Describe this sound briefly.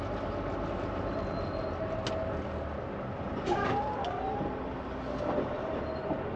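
Inside the cab of a Volvo semi-truck moving slowly in heavy traffic: the diesel engine runs steadily under road noise.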